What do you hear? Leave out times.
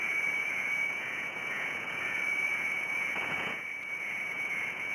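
Shortwave weather-fax (radiofax) signal from Bangkok station HSW64 on 7395 kHz, heard through a receiver: a strong, steady high tone with scratchy chatter beneath it, under hiss and static. This is a fax chart being transmitted.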